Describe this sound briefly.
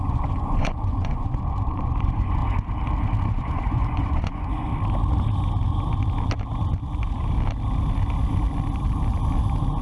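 Wind rushing over a handlebar-mounted action camera's microphone as the bicycle rides at race speed in a pack, a steady loud rumble with a few faint clicks now and then.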